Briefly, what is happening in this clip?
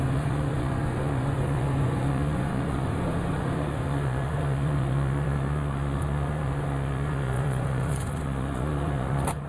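A steady low hum of running machinery.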